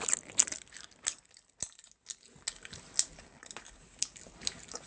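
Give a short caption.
Irregular crinkling and rustling of a paper food sleeve being handled close to the microphone, mixed with chewing.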